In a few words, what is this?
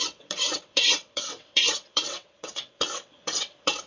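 spoon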